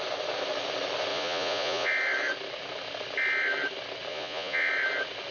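Three short two-tone data bursts of an Emergency Alert System end-of-message (SAME EOM) code, starting about one and a half seconds in and a bit over a second apart, signalling the end of the flash flood warning. They come from a NOAA Weather Radio broadcast over a steady hiss of reception static.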